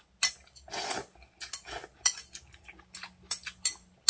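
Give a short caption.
Close-up eating sounds from a bowl of ramyeon with kimchi: sipping broth, slurping noodles, chewing and mouth smacks, with a utensil clinking now and then against the ceramic bowl.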